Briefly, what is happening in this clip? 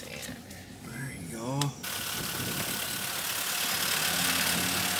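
Pickup truck driving slowly. There is a steady rushing of wind and tyre noise on a microphone held outside the truck.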